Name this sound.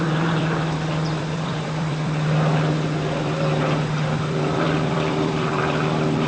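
machine hum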